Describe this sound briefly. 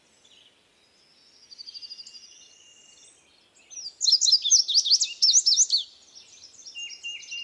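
Blue-grey tanager singing.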